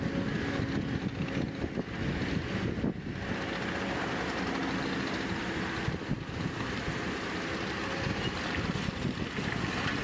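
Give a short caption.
Kobelco SK200 hydraulic excavator's diesel engine running steadily under load while it digs and loads sand into a dump truck.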